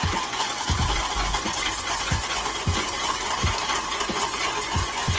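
Wire whisk beating a butter-and-cream beurre blanc sauce in a steel saucepan, with irregular soft knocks of the whisk against the pan over a steady sizzling hiss from the hot pans.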